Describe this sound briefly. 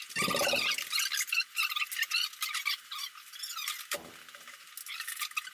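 Squeaks and scrapes of hardware as casters and legs are fitted to the base of a sleeper sofa, broken by a few short knocks.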